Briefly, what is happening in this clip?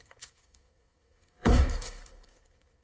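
Axe chopping wood.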